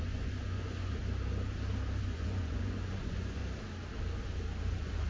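Balt 818 Titanium motorboat under way across calm sea: a steady low rumble that dips briefly a little under four seconds in, over an even hiss of rushing air and water.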